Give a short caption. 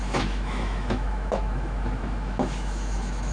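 Writing while drawing a diagram: light scratchy strokes and several short, sharp taps spaced irregularly, over a steady low hum.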